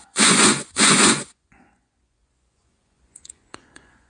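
Two breathy bursts of a man's voice, like whispered laughter or heavy exhales, in the first second and a half, followed by a few faint clicks near the end.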